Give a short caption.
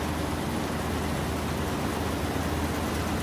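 Vishal combine harvester running steadily: an even engine drone under a loud, wide mechanical rush that holds without a break.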